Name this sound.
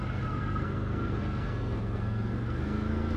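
ATV engine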